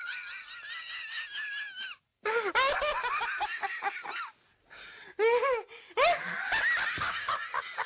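A male radio presenter in a helpless fit of laughter: a long high-pitched wavering squeal for about two and a half seconds, then rapid bursts of ha-ha laughter broken by short gasping pauses.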